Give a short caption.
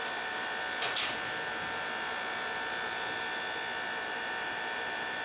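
Steady machine hum with a high whine from an unseen running appliance. Over it come a few sharp clicks and knocks of hands handling the furnace's sheet-metal burner compartment.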